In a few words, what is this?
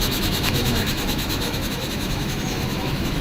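pastel crayon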